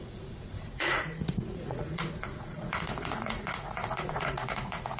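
A spoon stirring a ghee and cornflour paste in a bowl. There is one short scrape about a second in, then from about three seconds in a quick run of light clicks against the bowl.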